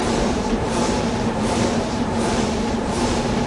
Leros, Griechenland - Wind Energie
Nahaufnahme
Mai 2003
Leros, Greece, 2 May 2003, 16:55